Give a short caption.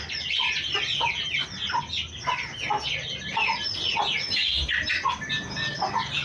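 A group of young Aseel chicks peeping constantly, many short high calls overlapping without a break.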